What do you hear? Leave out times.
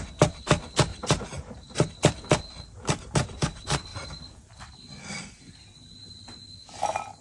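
Cleaver chopping bird's eye chillies and garlic on a wooden chopping block.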